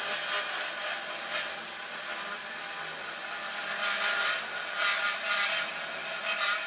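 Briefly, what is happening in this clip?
Band saw running and cutting through a metal pole.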